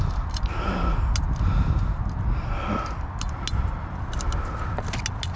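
Wind noise rumbling on the microphone, with scattered short metallic clicks from long-nose pliers working a hook out of a trout's mouth.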